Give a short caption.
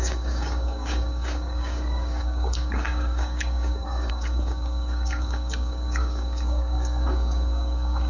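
Close-miked biting and chewing of raw kamias (bilimbi) fruit: a run of short wet clicks and crunches.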